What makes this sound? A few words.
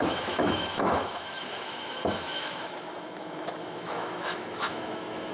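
hammer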